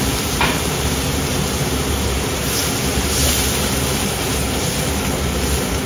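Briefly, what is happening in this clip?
Meat, onion and garlic sizzling in a wok on a gas hob, with a steady frying hiss and now and then a click of the wooden spatula against the pan.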